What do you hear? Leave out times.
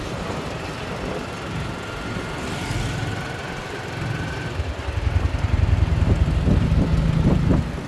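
Street traffic.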